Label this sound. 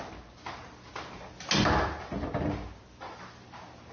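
bottle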